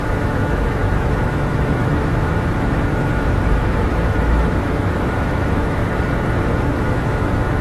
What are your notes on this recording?
water pump of sewer works site at night, the city, the country & me: february 6, 2014